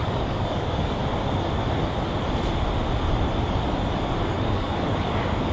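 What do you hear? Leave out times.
Airliner jet engines.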